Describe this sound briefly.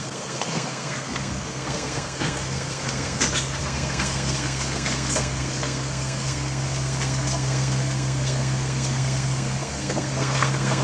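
CAT 307E2 mini excavator's diesel engine running steadily under digging load, with scattered clanks and scrapes as the machine works soil.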